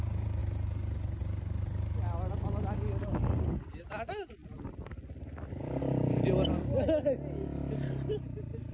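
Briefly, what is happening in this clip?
A motor vehicle engine running steadily with a low rumble.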